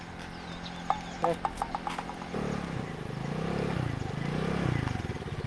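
Motor scooter approaching, its engine coming in about two seconds in and growing louder, its pitch rising and falling as the rider works the throttle. Before it, a brief rapid run of sharp chirps or clicks.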